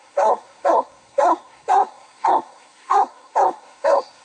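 Treeing Walker coonhound barking in a steady run of short barks, about two a second.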